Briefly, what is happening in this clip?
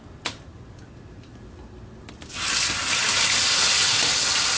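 A few sharp clicks.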